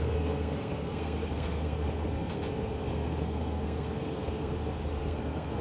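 Combine harvester running steadily as it cuts standing rice: a steady engine hum with a constant mid-pitched tone over it.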